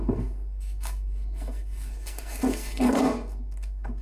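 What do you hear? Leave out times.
Cardboard box and packaging being handled: irregular rustling, scraping and knocks as the sandwich maker is worked out of its box in a plastic bag and foam end blocks.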